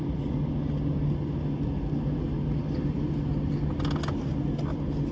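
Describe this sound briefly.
Inside the cabin of an Airbus A321 taxiing to the gate after landing: a steady low hum from the jet engines at taxi power.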